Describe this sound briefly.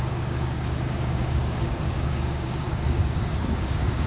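Risense gantry bus-washing machine running, with its rotating brushes swishing over the front of a bus.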